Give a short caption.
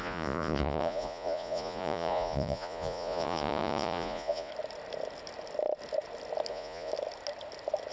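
Muffled underwater sound picked up by a camera held beneath the surface.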